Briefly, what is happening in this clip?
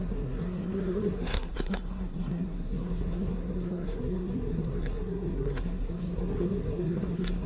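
Wheels rolling on rough street asphalt: a steady rumble with scattered sharp clicks over cracks, and wind on the microphone.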